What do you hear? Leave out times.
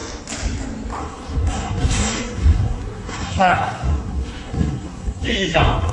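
Soft footsteps thudding irregularly on a carpeted floor as a martial artist walks and turns through a Bagua palm form, with a few sharp swishes of clothing.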